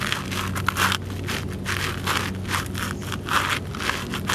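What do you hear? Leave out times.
Dry cereal with raisins being crushed and ground underfoot by leather-soled loafers on pavement.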